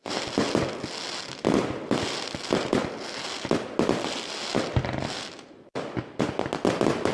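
Fireworks going off: sharp bangs every half second or so over a steady crackling hiss. It fades away just before five and a half seconds in, then comes back with a quicker run of bangs.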